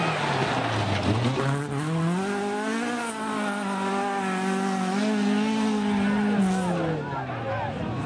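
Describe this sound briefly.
Drift car engine revving hard over tyre squeal.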